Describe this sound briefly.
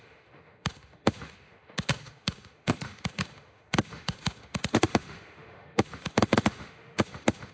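A 66-shot 2-inch firework cake firing shell after shell. Each shot lifts off with a thump and bursts in a sharp bang.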